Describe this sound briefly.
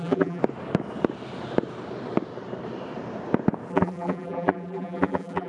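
Fireworks display: aerial shells bursting in a rapid, continuous string of sharp bangs over dense crackling, without pause.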